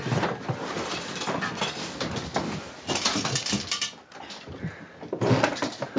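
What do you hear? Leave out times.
A wooden sideboard drawer being opened and rummaged through, with small objects inside rattling and clinking in quick, irregular clicks.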